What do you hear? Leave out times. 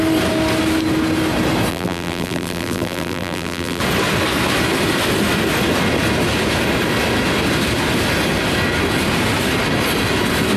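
Union Pacific coal train passing close by.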